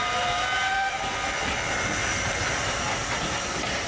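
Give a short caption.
First-generation British Railways diesel multiple unit standing with its underfloor engines running, under a steady hiss, with held high tones coming and going.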